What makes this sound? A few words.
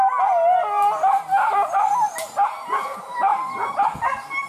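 dog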